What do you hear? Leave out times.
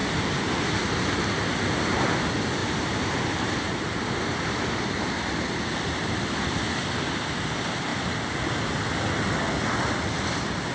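Heavy sea surf breaking over a rocky ledge and washing up the shore in foam: a steady, unbroken rush of water that swells slightly now and then.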